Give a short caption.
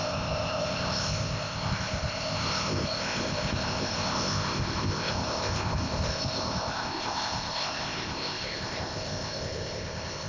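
Jet airliner taking off and climbing out, its engines a steady rumble with a high whine.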